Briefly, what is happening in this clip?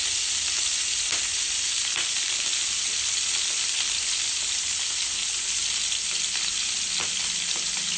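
Chopped bok choy sizzling in oil in a nonstick frying pan.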